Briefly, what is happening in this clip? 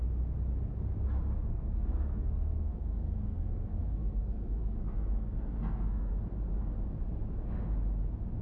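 Steady low rumble of urban traffic and vehicle engines.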